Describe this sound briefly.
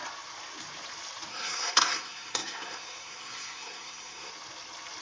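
Mixed vegetables sizzling in oil in a metal kadhai while a spatula stirs them.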